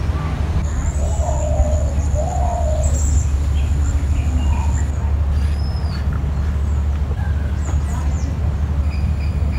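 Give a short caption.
Wild birds calling: scattered short chirps and whistled notes.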